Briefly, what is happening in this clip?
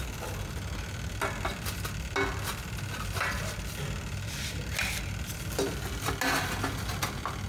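Scattered light clicks and taps of a wooden spatula against an air fryer's mesh basket and a steel plate as cooked potato patties are lifted out and set down.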